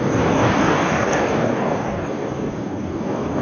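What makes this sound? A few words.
ocean waves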